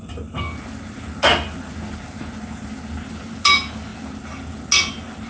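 Pot lid and metal spoon clinking against a cooking pot: three sharp strikes, each ringing briefly, as the lid comes off and the spoon goes into the pot.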